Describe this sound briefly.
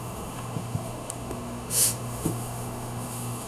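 Sewing machine doing free-motion embroidery on hooped cloth, running its needle in rapid, even strokes. It stitches in three runs with pauses between.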